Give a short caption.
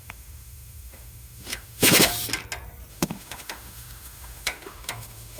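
Hand ratchet turning exhaust flange nuts loose on a long socket extension, its pawl clicking in short bursts on the back-swings.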